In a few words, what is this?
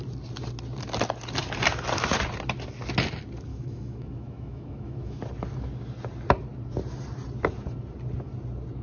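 paper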